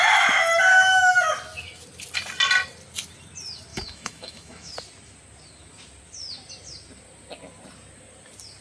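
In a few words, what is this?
rooster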